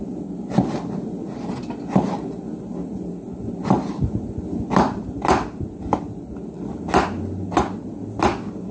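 Kitchen knife cutting luffa gourd into chunks on a white cutting board: about ten sharp knocks as the blade strikes the board, irregularly spaced.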